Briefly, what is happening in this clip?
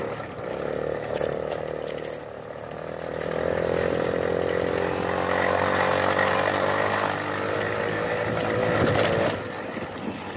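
A 1997 Kinetic moped's 49 cc two-stroke engine running under way on a rough trail, its freshly fitted clutch driving.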